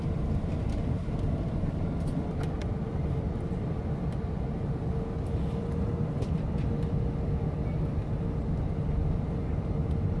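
Airbus A380 cabin noise while taxiing: a steady low rumble of the engines and of the aircraft rolling, with a faint steady hum over it.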